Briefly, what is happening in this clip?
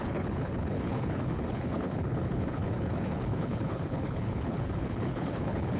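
Steady rush of freefall wind over a helmet camera's microphone during a skydive, loud and unbroken.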